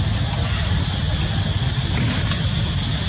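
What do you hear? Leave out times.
Forest background.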